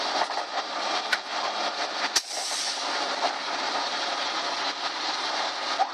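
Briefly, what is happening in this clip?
Cabin noise inside a moving school bus.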